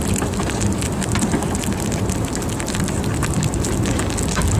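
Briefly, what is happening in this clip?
Several young rabbits nibbling a peeled banana close to the microphone, a dense run of small wet clicks and crackles from their mouths.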